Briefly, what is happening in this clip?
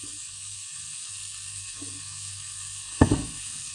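Shredded chicken with garlic and onion sizzling steadily in a stainless steel pot, soy sauce just added.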